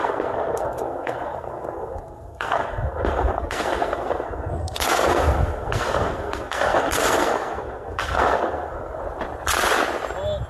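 Shotgun shots on a clay course: about five sharp reports a couple of seconds apart, each trailing off in a long echo. The loudest come about five and seven seconds in.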